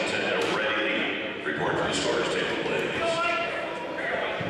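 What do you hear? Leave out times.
Basketball game in a gym: voices of players and spectators echoing in the hall, with a ball bouncing on the hardwood floor.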